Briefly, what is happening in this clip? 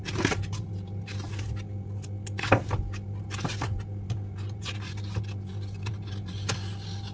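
Pages of a large, heavy art book being turned by hand: several short paper rustles.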